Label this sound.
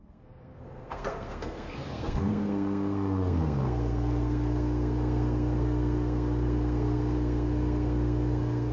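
car engine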